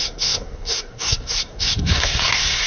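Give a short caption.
Aerosol spray paint can hissing in repeated short spurts, stopping and starting as outlines are sprayed. A few low rumbles come and go underneath.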